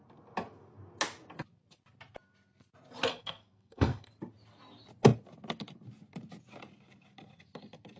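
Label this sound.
clicks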